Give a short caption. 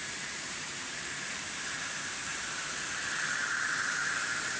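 Märklin H0 model trains running on metal M-track.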